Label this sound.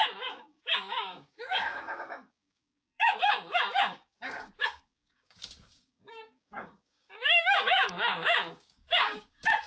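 dog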